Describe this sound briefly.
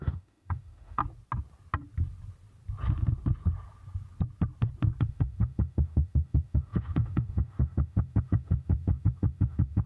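Knife chopping a squid on a wet wooden board: a few scattered knocks.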